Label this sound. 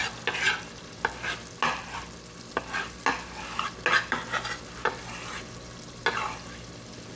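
spoon stirring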